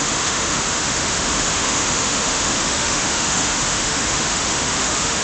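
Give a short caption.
Waterfall rushing.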